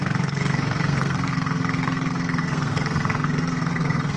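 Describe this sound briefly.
Small outrigger fishing boat's engine running steadily under way.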